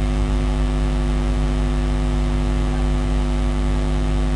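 Steady electrical mains hum with faint hiss in the recording, unchanging throughout.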